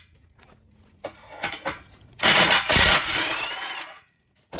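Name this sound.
impact wrench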